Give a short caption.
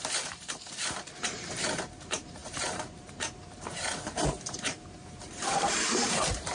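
Hands handling a paper towel and the painted record: rustling and crinkling with light scrapes and many small scattered clicks and taps, coming in several short bursts.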